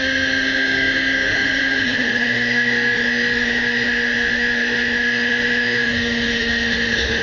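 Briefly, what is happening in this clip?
Norma sports prototype's engine at high revs flat out.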